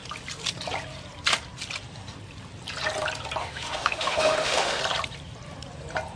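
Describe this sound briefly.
Hands swishing and squeezing wakame seaweed in a basin of water: small splashes and drips.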